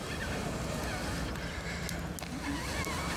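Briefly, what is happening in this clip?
Small campfire of dry twigs crackling, with a run of sharp snaps and clicks as sticks are pushed in and shifted.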